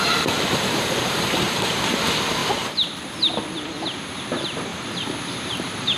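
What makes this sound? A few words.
chicken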